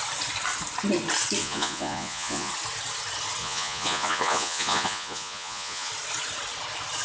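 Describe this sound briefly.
Petola (ridged luffa) pieces sizzling in a steel wok with a steady hiss. A metal spatula scrapes and clicks against the wok several times as the vegetables are turned.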